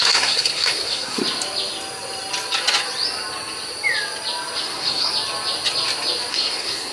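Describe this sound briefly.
Small birds chirping in short, quick high notes.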